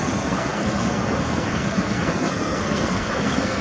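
Steady city street noise: a constant rush of traffic with no single vehicle rising or falling out of it.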